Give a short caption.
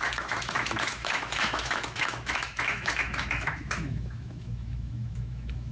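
Small audience applauding.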